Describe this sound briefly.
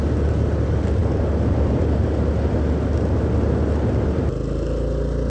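Honda Activa 3G scooter's 110 cc single-cylinder engine running at a steady cruise, with heavy wind rumble on the microphone.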